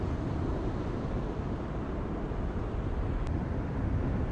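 Steady wind buffeting the microphone over the rumble of surf.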